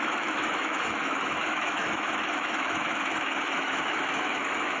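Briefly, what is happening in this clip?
Mahindra Arjun 555 tractor's diesel engine running steadily.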